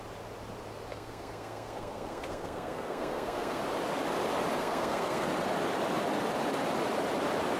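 Rushing water of the Chattooga River's shallow rapids, a steady noise that grows louder over the first few seconds as the microphone turns toward the water, then holds.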